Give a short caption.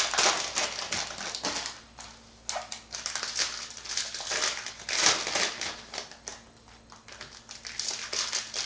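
Foil wrappers of Topps Chrome baseball card packs crinkling and tearing as the packs are opened, with the cards sliding and tapping as they are handled and stacked, in irregular bursts of rustling.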